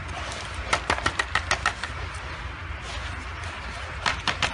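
Plastic body of a palm sander being handled and turned over on a wooden workbench: a quick run of about seven sharp clicks and knocks about a second in, and another short cluster near the end.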